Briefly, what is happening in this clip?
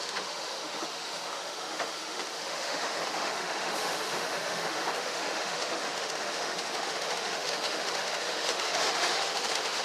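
Ryko Velvet Touch 2000 car wash's red cloth brushes spinning over the car, slapping and swishing across the windshield amid spraying water, heard from inside the car.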